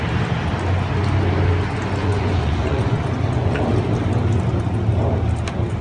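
Steady rain falling, an even hiss with scattered drip ticks, over a low rumble.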